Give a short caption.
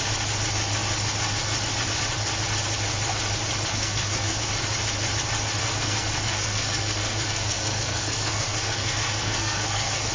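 Chevy 350 small-block V8 idling steadily, heard close from the open engine bay; it is the engine whose top-end noise the owner is trying to identify.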